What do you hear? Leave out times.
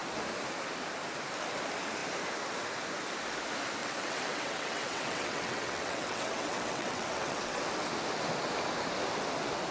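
Sea surf washing and breaking over shoreline rocks.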